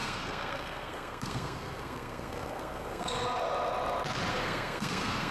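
A basketball bouncing on a hardwood gym floor, a few separate thuds that echo through the large gym, with a longer sound lasting about a second in the middle.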